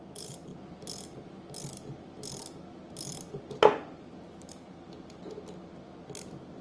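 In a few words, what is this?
ratchet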